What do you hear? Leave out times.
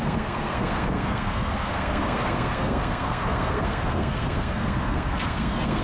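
Downtown street traffic: cars driving through an intersection, a steady rumble of engines and tyres.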